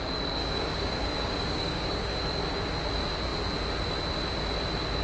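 Steady machinery noise on an ATV dyno stand: an even rush with a low rumble and a constant high whine, holding level throughout.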